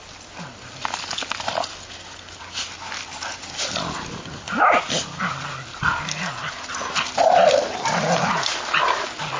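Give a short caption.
Dogs vocalising at rough play.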